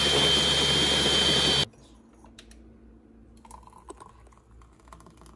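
Countertop blender running at full speed, blending ice, milk, fruit and ice cream into a milkshake, then stopping abruptly about two seconds in. After it, faint clicks and small knocks of glassware as the thick shake is poured from the blender jar into a glass.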